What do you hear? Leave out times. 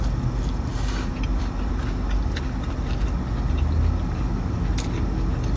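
Steady low hum of a car idling, heard inside the cabin, with faint chewing and small mouth clicks scattered through it.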